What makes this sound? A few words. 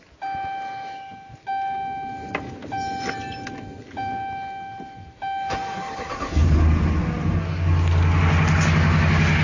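truck engine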